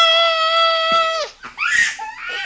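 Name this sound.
voice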